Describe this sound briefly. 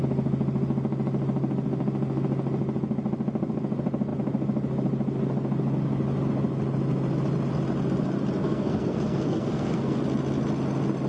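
Cabin noise of a Robinson R44 Raven I helicopter as it comes in low and settles on the ramp: the steady drone of its piston engine and rotors, dominated by a constant low hum.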